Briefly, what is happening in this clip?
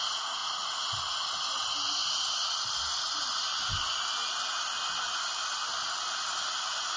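Dental high-volume suction tip held in a patient's mouth, hissing steadily as it draws air and saliva.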